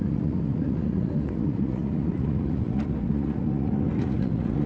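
Airbus airliner heard from inside the cabin after touchdown: a steady, loud rumble of engines and wheels as it rolls along the runway.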